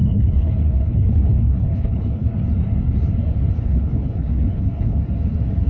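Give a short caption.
Steady low rumble of an SBB RE450 double-deck S-Bahn train running along the line, heard from inside the passenger coach.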